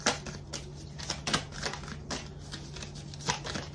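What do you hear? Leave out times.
Cards being handled and laid on a glass tabletop.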